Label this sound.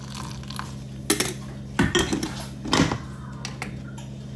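pouring coffee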